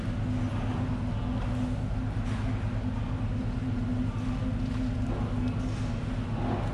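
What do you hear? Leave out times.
Machinery running with a steady low hum.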